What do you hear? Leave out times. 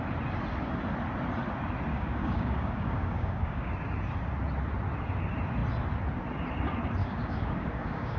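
Outdoor street ambience: a steady low rumble and hiss, with frequent short, high bird chirps throughout.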